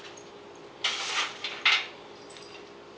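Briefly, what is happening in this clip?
Potato wedges being moved off a metal baking sheet onto a plate, in several separate bouts of scraping and clattering on the pan. A faint steady hum runs underneath.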